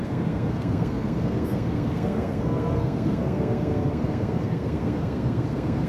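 Steady cabin noise of an Airbus A321 airliner in flight: an even, low rumble of engines and airflow heard from inside the passenger cabin.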